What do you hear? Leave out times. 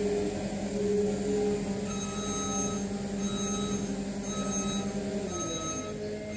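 Cat 299D3 XE compact track loader's diesel engine running steadily while its backup alarm beeps in runs of several beeps with pauses between, as the machine reverses.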